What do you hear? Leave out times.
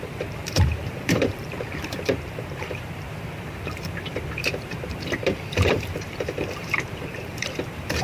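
Sparse, irregular knocks and clicks over a steady faint hiss: a small wooden outrigger boat drifting at sea while an ultralight jigging rod and spinning reel are worked.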